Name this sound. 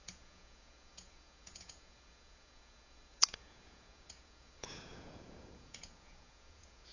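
computer mouse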